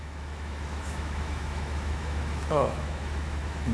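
A steady low hum under faint background noise, in a pause in a man's talk. A short voice sound comes about three-quarters of the way through, and speech starts again at the very end.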